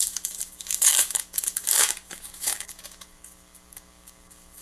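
Foil wrapper of an Upper Deck hockey card pack being torn open and crinkled, with two louder rips about one and two seconds in and lighter crackling between.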